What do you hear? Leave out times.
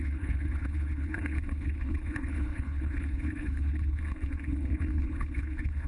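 Steady rush of riding noise from a fat-tire bicycle rolling along a dirt trail: wind buffeting the handlebar camera's microphone over the hum of the wide tyre on the dirt.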